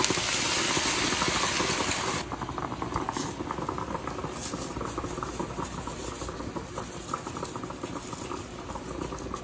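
Stovetop cooking: a loud, even hiss for about two and a half seconds that cuts off suddenly, then a softer steady crackle, from eggs and spinach sizzling in a frying pan and a stainless moka pot brewing coffee on the burner.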